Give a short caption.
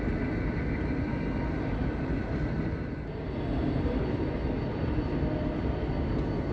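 HO-scale model trains running on an exhibition layout under the steady background hubbub of a busy hall.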